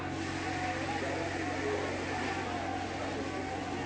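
Police water cannon truck's engine and pump running with a steady hum under the hiss of high-pressure water jets, which thickens about a third of a second in. A crowd shouts over it.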